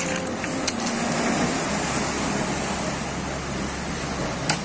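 Rough sea surf breaking and washing over rocks: a steady rushing noise, with two short clicks, one about a second in and one near the end.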